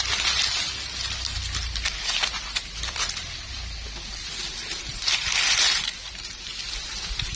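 Dry leaf litter rustling and crunching as a gloved hand and a knife dig through it, with scattered sharp snaps and clicks; a louder burst of rustling comes about five seconds in.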